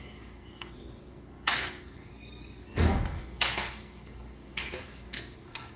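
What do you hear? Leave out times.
Hand tools and bike parts knocking and clattering as they are handled.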